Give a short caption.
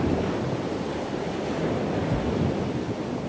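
Ocean surf.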